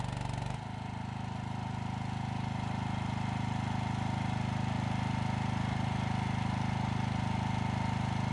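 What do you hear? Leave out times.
Gasoline engine of a 23 HP portable welding generator running steadily.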